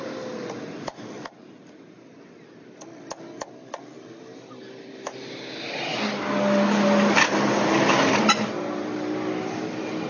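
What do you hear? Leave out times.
Impact wrench running in several long bursts on the pinion flange nut of a truck differential, with sharp metal clicks and clinks in the quieter gaps between.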